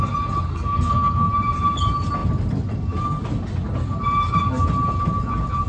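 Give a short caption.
A train rolling slowly over yard track, heard from aboard a passenger coach: a low rumble of wheels on rail with a high, steady wheel squeal.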